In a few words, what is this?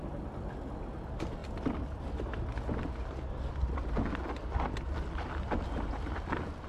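footsteps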